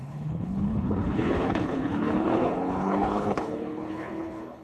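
2023 Chevrolet Corvette Stingray C8 Z51's 6.2-litre V8 accelerating hard on the street, its exhaust note climbing in pitch for about three seconds. A sharp crack comes at a gear change about three and a half seconds in, then the note holds lower and fades as the car pulls away.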